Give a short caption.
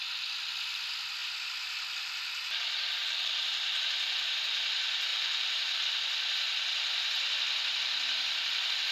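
Engines of a tractor and motor-rickshaws running steadily on a muddy road, with a rattling clatter.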